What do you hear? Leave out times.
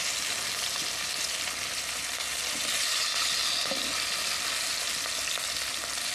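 Hilsa fish steaks frying in hot oil in an iron pan: a steady sizzle with frequent small pops and crackles.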